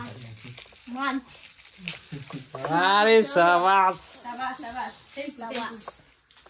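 People talking in a small room, with a child's high-pitched voice loudest about two and a half seconds in.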